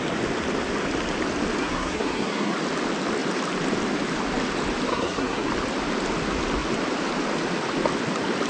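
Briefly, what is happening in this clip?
A river rushing and splashing over rocks, a steady noise of running water.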